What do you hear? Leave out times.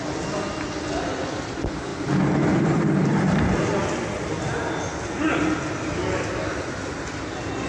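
Large indoor shopping-mall hall: a steady hum with scattered faint voices.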